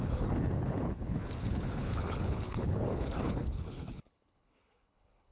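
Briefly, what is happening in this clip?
Wind buffeting the camera microphone during a fast mountain-bike descent on a dirt trail.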